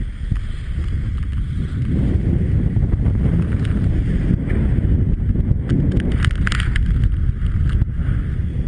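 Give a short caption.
Wind buffeting the camera microphone over the rush of water past the hull of a Class 40 racing sailboat under sail.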